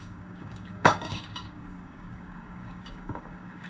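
A metal utensil clinks sharply against a ceramic plate once, about a second in, with a few lighter taps after it, over a steady low hum.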